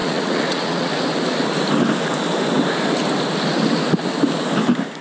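River water rushing and splashing around a paddled inflatable kayak, with wind buffeting the camera microphone. A few sharp knocks come near the end, and the noise fades away at the very end.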